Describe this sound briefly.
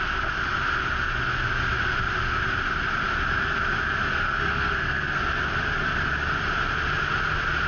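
Steady wind rush over the camera microphone on a Honda CB1000R riding at road speed. The bike's inline-four engine sits faint underneath, its note shifting slightly a few times.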